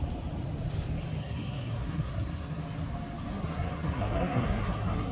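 A bus engine running with a steady low rumble; a whine comes in about three seconds in.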